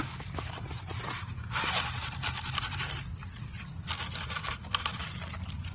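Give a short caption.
Granular fertilizer shaken from a container and scattered by gloved hands onto garden soil: several short gritty, rustling bursts.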